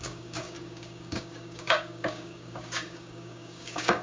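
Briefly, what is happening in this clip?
A knife scraping the scales off a croaker on a wooden cutting board: an irregular run of quick scrapes and taps over a steady low hum.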